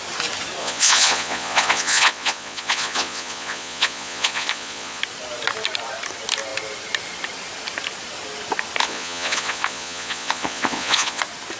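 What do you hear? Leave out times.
Handling noise from a handheld camera.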